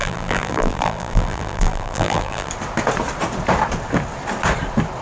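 Small plastic slime tubs knocking and clattering as they are lifted out of a large plastic tub and set down on a table: a run of irregular light knocks.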